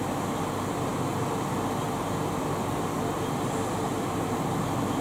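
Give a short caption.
Electric fan running steadily.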